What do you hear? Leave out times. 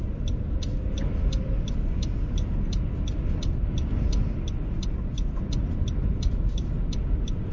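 Strong wind buffeting a stopped car, heard from inside the cabin as a steady low rumble.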